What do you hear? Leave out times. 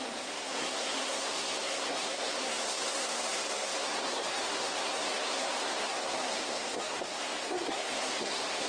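Storm wind and rough sea rushing past a cargo ship, a steady hiss of wind and breaking waves, with wind buffeting the microphone now and then in short low thumps.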